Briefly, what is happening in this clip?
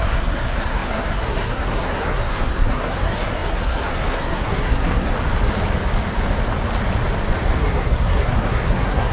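Boat motor running with water and wind noise.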